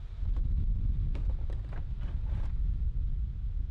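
Air from an electric fan buffeting the microphone: a loud, uneven low rumble that sets in a fraction of a second in, with a few light clicks over it.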